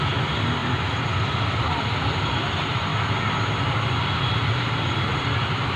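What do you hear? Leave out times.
Aircraft engine running steadily: a continuous low drone with a thin, steady high whine over it.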